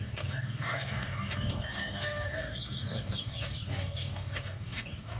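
A rooster crowing once, a held call of nearly two seconds starting about half a second in, over a steady low hum and scattered clicks; a thin, wavering high call follows around two and a half seconds in.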